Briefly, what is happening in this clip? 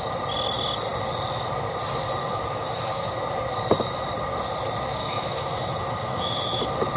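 Insects droning in chorus.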